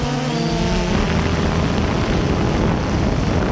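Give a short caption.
DJI Phantom 2 quadcopter's four brushless electric motors and propellers whining close to the microphone over a steady rushing hiss. The pitch rises and falls again and again as the motor speeds change in flight.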